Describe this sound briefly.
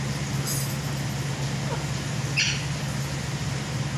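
Evaporative air cooler's fan running with a steady hum and rush of air.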